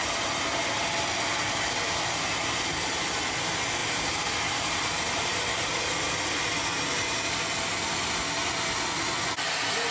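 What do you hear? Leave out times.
Sawmill band saw blade running through a slab of rotting Johar wood: a steady high hiss and whine.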